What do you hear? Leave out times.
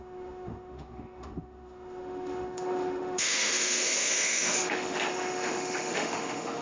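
Inside a JR 115 series electric train.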